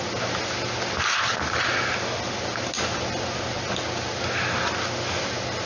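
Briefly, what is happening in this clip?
Short scrapes, rubs and small clicks of an eMMC chip being seated by hand in a BGA reballing jig and a metal stencil fitted over it.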